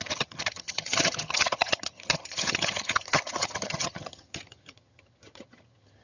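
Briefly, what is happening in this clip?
Foil wrapper of a Bakugan Resurgence trading-card booster pack being torn open and crumpled by hand.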